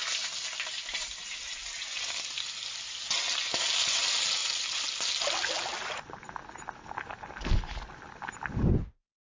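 Butter sizzling in a hot pan, then a louder, denser frying sizzle as diced chicken and onion cook and are stirred with a spatula. Near the end the sizzle drops away and two dull thumps come about a second apart.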